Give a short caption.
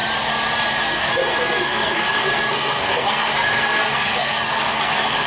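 An electric blower running steadily.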